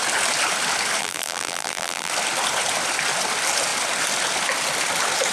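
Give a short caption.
Water running steadily as the fish pond fills.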